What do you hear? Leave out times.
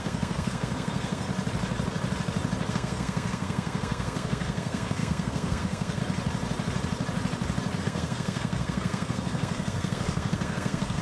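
An engine running steadily with a rapid, even pulse.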